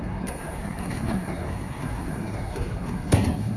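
Inside a GolAZ AKA-5225 city bus under way: steady engine and road rumble, with a faint high-pitched whine for about three seconds and a single sharp knock about three seconds in.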